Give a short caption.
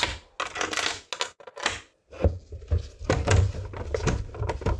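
Plastic and metal parts of an Xbox One S console being handled during reassembly: bursts of clicking, knocking and scraping as components are fitted and the plastic casing is pressed back into place.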